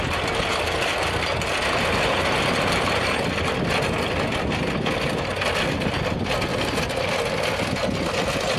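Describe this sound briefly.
Small Farmall tractor's engine running steadily while it pulls an antique potato digger, with the rattle and clatter of the digger's steel wheels, arms and elevator working over the ground.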